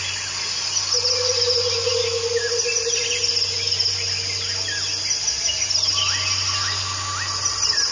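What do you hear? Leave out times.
A steady chorus of insects with scattered bird chirps and calls over a low hum.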